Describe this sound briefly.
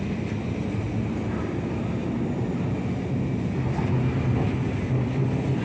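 Steady industrial machinery noise from an overhead slab-handling crane and mill plant, a continuous low hum over a broad rumble.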